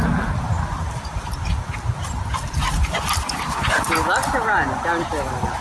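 Dogs at play, with a run of whiny vocal sounds that rise and fall in pitch for about a second and a half, starting around three and a half seconds in. Under them is a low rumble of wind on the microphone.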